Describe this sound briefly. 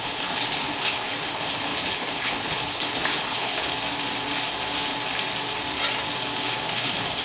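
Breaded pollock pieces sizzling steadily in hot oil in a frying pan.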